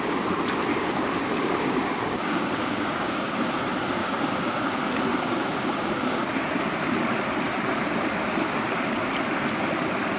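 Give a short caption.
Shallow stream water running steadily over rocks, with a few faint clicks.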